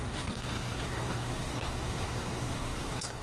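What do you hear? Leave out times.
Handling noise.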